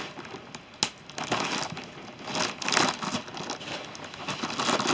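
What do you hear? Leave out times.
Plastic wrapping on a rolled latex mattress crinkling and rustling in irregular bursts as the roll is pulled out of its cardboard box.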